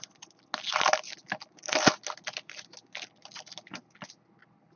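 Foil wrapper of a Panini Prime football card pack crinkling and crackling as it is pulled open and the cards are taken out, loudest about one and two seconds in and dying away after about four seconds.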